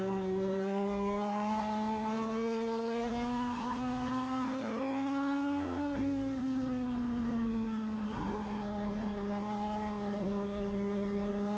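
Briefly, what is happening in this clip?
Legends race car's Yamaha motorcycle engine heard from inside the cockpit at racing speed.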